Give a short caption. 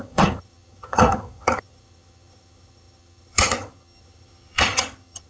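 Hands bending and fitting a stiff blue neutral wire inside a plastic distribution board: handling rustle and scattered clicks and knocks of wire against plastic, with a few sharper knocks spread through.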